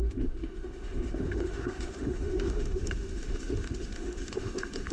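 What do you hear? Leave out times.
Muffled underwater sound picked up by a submerged camera over a coral reef: a steady low rumble of moving water with a scatter of faint clicks.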